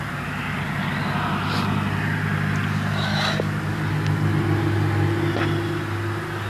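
Steady low motor hum with two sharp clicks, one near the middle and one about two seconds later.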